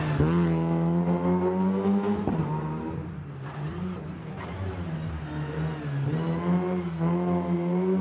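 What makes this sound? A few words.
rally car engine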